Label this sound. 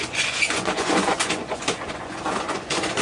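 balloons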